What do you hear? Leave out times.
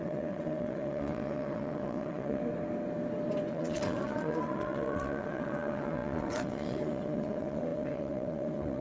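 Tatra K2P tram heard from inside the cab: a steady whining hum, with three rising whines from the electric traction equipment as the tram pulls forward.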